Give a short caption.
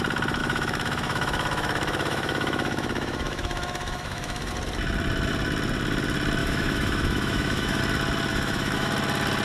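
Single-cylinder diesel engines of two-wheel walking tractors running under load while pulling trailers of rice sacks through deep mud. The sound is steady throughout, but its pitch and loudness change abruptly a few times.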